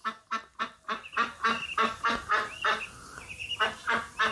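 Ducks quacking in a fast run of short calls, about three or four a second, with a few thin high peeps from ducklings among them.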